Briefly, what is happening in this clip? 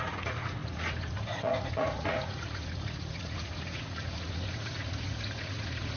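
Battered fish pieces deep-frying in a large iron karahi of hot oil.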